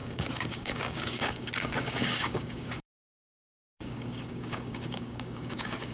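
Glossy hockey trading cards sliding and flicking against each other as a stack is shuffled through by hand: a run of soft scrapes and clicks, cut by about a second of dead silence about two and a half seconds in, then fainter handling over a low hum.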